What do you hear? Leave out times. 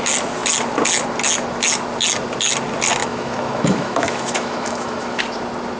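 Socket wrench ratchet clicking as the 10 mm nut on a 12V car battery's negative terminal is loosened.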